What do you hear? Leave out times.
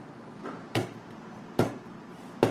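A kitchen knife chopping at the head of a red sea bream, striking through bone onto a plastic cutting board.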